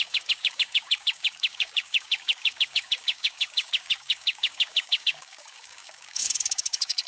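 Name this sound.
bulbul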